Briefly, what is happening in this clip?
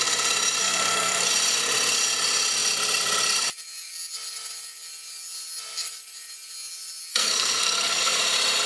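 A bowl gouge cuts into a monkeypod bowl blank spinning on a wood lathe: a rough, steady scraping over the lathe's motor hum.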